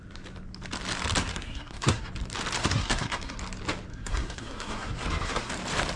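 Plastic packaging crinkling and rustling in irregular bursts as it is handled close to the microphone during unpacking.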